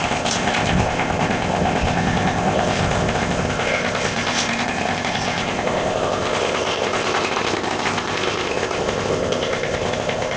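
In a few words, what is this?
chainsaw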